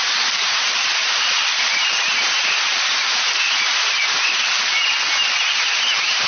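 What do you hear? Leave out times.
Steady rain falling on a wet surface: an even hiss with scattered light drop ticks.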